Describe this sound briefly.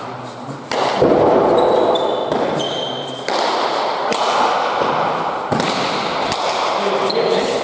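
Pelota ball hitting the walls and floor of an indoor court during a rally: a series of sharp cracks at irregular intervals, each echoing around the hall. Short high squeaks of shoes on the court floor and some players' voices come between the hits.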